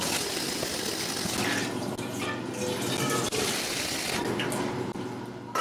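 Water running from a tap into a large metal cooking pot, filling it. A sudden clunk sounds just before the end.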